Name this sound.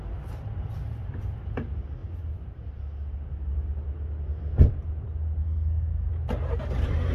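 car engine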